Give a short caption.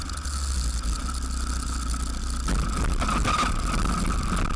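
Racing go-kart engine running at speed, heard loud from onboard the kart, its pitch rising and dipping a little through the corners, with a few brief knocks along the way.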